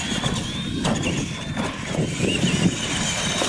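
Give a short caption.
Electric radio-controlled monster trucks (Tamiya Clod Buster type) racing on dirt: their motors give a high whine that rises and falls as they accelerate and slow, with a couple of sharp knocks.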